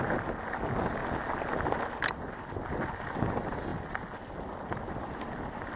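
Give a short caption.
Mountain bike ridden over a dirt trail: tyres running over dirt and fallen leaves, with the bike rattling in frequent sharp clicks over bumps.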